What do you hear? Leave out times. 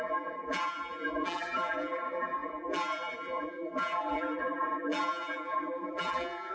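Two bronze church bells swinging and ringing in the tower.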